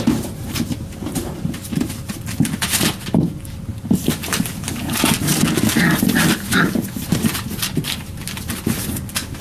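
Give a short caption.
Four-week-old border collie puppies play-fighting, with little growls and yips over the scuffling and rustling of their paws on newspaper and towels.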